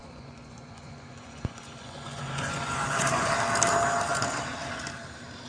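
G scale GP38-2 model diesel locomotive passing close by on garden railway track: a steady whine with fine rapid clicking swells up and fades away, loudest about three and a half seconds in.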